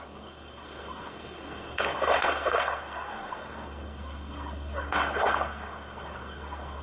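An animal calling twice, about three seconds apart; each call is a pair of loud, sharp notes.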